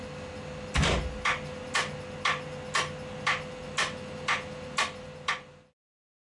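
Electric lock on a relay-controlled door releasing: one loud clunk about half a second in, then nine sharp clicks about two a second, before the sound cuts off suddenly.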